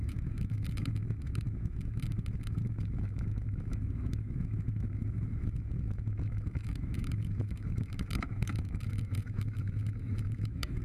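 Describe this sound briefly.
Mountain bike riding fast down a gravel forest trail: a steady low rumble of tyres and wind, with frequent small knocks and rattles as the bike goes over bumps.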